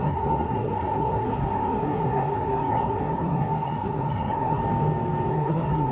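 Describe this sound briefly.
Duewag B80D light-rail car running between stops, heard from inside the car: a steady rumble of wheels on track under a high whine from the drive.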